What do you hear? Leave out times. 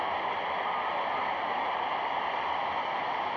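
A steady, even rushing noise, unchanging throughout, with no distinct events in it.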